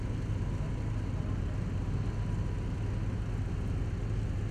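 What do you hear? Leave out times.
Steady low rumble of an idling vehicle engine.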